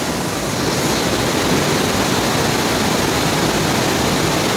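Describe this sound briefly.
Loud, steady rush of a swollen, muddy stream tumbling over rocks and small cascades.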